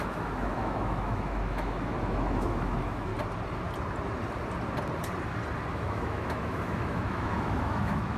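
Steady mechanical running noise from the suction pump's engine working the grease-trap hose, an even low rumble with a few faint clicks.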